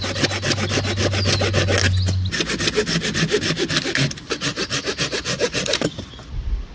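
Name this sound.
saw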